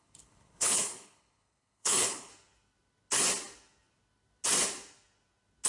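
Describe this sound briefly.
WE Tech Beretta M92 gas blowback gel blaster pistol firing nine shots into a chronograph.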